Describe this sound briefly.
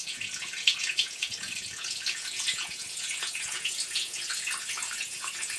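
Water leaking from a pipe joint, spraying and dripping onto the wet ground below: a steady high hiss with a fine crackle of drops.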